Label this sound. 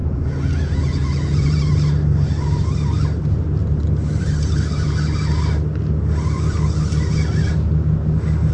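boat engine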